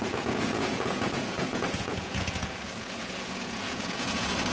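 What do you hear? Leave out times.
Aerial fireworks going off in rapid succession, a dense run of bangs and sharp pops from bursting shells.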